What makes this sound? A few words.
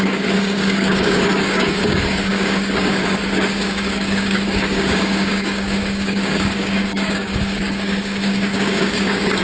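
electric motor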